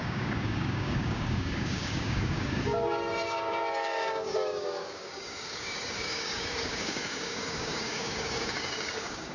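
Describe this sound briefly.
Amtrak passenger train approaching with a heavy rumble.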